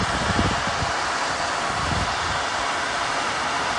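Handheld hair dryer running on high, a steady rush of blown air with an uneven low rumble underneath.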